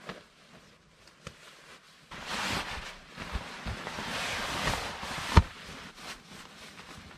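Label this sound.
fabric rustling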